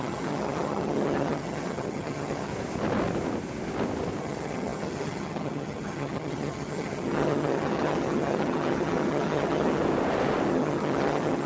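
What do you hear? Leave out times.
50 hp Johnson outboard motor driving a speedboat at planing speed, its steady hum mixed with wind buffeting the microphone and water rushing past the hull.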